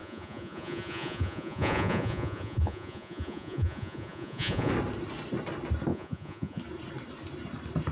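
Soft thumps and knocks on a wooden floor as cats get up and move and peaches are nudged and roll, with two louder rustling bursts about one and a half and four and a half seconds in.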